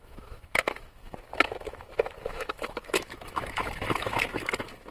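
Water splashing and sloshing as a plastic toy car is swished and rubbed by hand in shallow water, with irregular clicks and knocks scattered through it.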